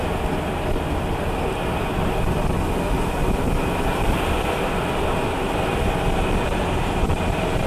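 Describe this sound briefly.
Steady rumble and road noise of a vehicle driving, heard from inside its cabin.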